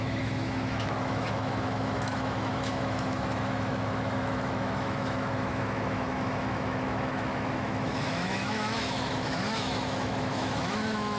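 Engine of tree-removal machinery running steadily, then revving up and down in pitch from about seven and a half seconds in.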